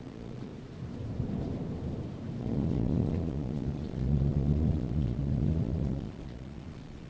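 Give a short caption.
Thunder rumbling over steady rain.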